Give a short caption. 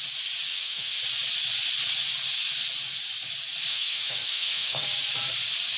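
Hot oil sizzling with a steady loud hiss as chopped onions and spices fry in a steel wok, stirred with a spatula. The sizzle starts suddenly and stays steady.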